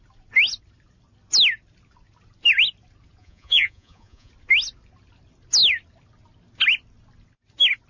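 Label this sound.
bird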